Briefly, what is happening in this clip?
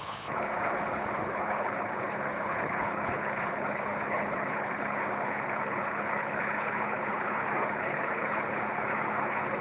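Peterson 5000H whole-tree chipper running steadily: a continuous heavy diesel machine drone with a low steady hum.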